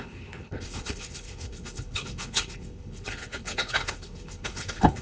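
Chef's knife chopping grilled chicken on a wooden end-grain cutting board: faint, irregular taps and scrapes of the blade, with one louder knock a little after four and a half seconds in.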